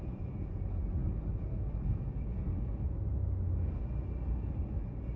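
Steady low rumble of a car driving at highway speed, heard from inside the cabin: tyre and engine noise with no distinct events, swelling slightly for a moment about three and a half seconds in.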